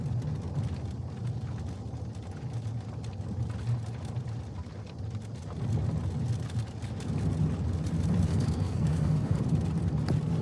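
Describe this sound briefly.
Gusty storm wind buffeting the van and the microphone: a low rumble that swells and eases in gusts, with faint ticks of rain.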